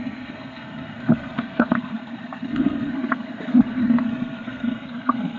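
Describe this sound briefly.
Muffled underwater sound picked up through a camera's waterproof housing: a steady low water rumble with frequent sharp clicks and knocks.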